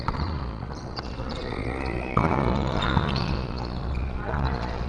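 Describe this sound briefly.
Indoor volleyball being played: the ball being struck and hitting the floor, with players calling out to each other in a large, echoing gym hall.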